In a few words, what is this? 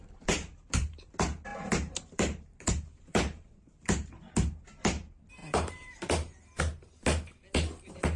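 meat pounding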